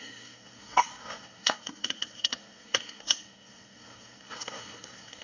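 Metal clinks and knocks as a steel hydraulic tube is fitted into a hand pipe bender: a string of sharp taps, some briefly ringing, between about a half and three seconds in, then a short rushing noise near the end.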